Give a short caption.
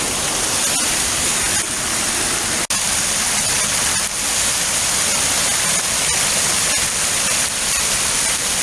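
River water rushing over rocks in a shallow rapid: a steady, unbroken rush.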